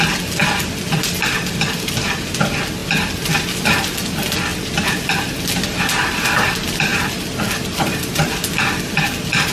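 Washed raw rice being stirred and toasted in a frying pan with wooden chopsticks: irregular scraping and clicking of the chopsticks and grains against the pan, several strokes a second, with a frying sizzle. This is the step of toasting the rice before it goes into the broth for congee.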